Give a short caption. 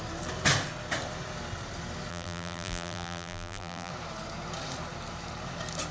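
Syn Trac tractor's engine running steadily while a trailer-mounted hydraulic forestry crane grabs and lifts logs, the engine note wavering slightly.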